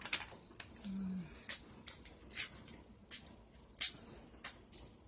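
Sharp clicks and cracks of king crab leg shell being snipped with small scissors and picked apart by hand, about one every half second to second. A short hummed "mm" about half a second in.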